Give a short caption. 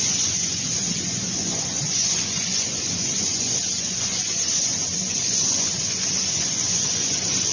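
Tomato sauce sachet packing machine running, a steady high hiss over a low hum.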